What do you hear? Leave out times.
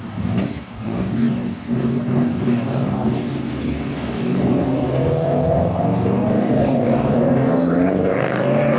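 Sports-car engines revving hard as cars pull away one after another, each engine's pitch climbing through a run of upshifts.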